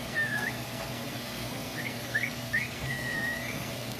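Someone whistling: a handful of short rising whistles and a longer note near the end that dips and then rises. Under it runs the steady faint sizzle of shrimp frying on a stovetop griddle.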